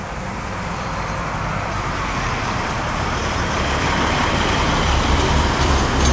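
Road traffic noise swelling steadily louder, with a deep rumble underneath.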